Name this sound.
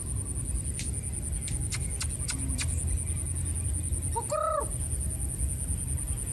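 animal call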